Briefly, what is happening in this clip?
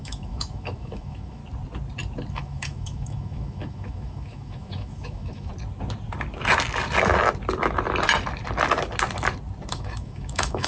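Close-up eating sounds: quiet chewing and small mouth clicks.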